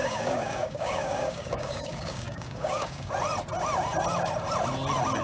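RC rock crawler's electric motor and geared drivetrain whining, the pitch rising and falling in quick swoops as the throttle is worked on and off.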